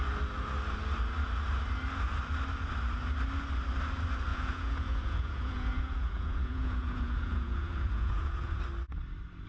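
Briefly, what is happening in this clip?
Sportbike ridden at highway speed, engine running steadily under heavy wind rush on the microphone.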